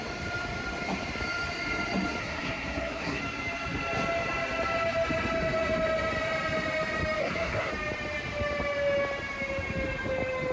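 Siemens Vectron electric locomotive (DSB class EB) hauling coaches through the station: a whine made of several tones that slowly falls in pitch, over wheel clicks and rail noise.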